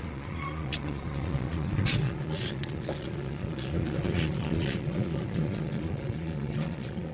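Mouth sounds of a person eating chili peppers by hand: irregular short clicks and smacks about once a second, over a steady low rumble.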